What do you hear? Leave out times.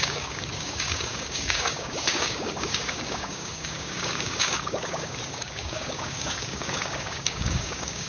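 Wind buffeting a phone microphone, a steady low rush, with irregular swishes of tall grass brushing past as someone walks through it.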